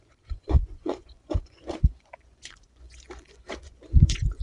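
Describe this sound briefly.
Close-miked chewing of a mouthful of rice and stir-fried vegetables: wet mouth clicks and smacks throughout.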